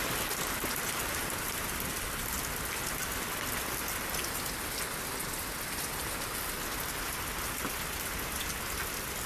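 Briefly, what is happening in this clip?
Hailstorm with heavy rain: a steady hiss of falling rain with scattered sharp cracks of hailstones striking.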